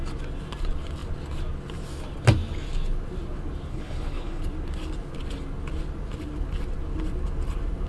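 Hockey trading cards being handled: quiet rustling and light clicks as a stack of cards is squared on the table and a new pack is fanned through, with one sharper click about two and a half seconds in, over a low steady hum.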